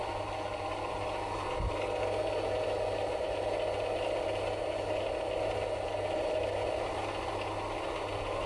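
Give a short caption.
Mini lathe running with its chuck spinning: a steady motor whine and hum.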